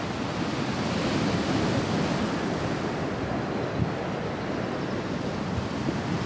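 Steady rushing noise of wind and distant sea surf, swelling a little about one and a half to two and a half seconds in, with a brief knock just past the middle.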